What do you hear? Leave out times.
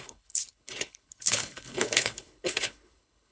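Metal costume jewellery pieces clinking and knocking against each other and the tabletop as they are picked through in a loose pile.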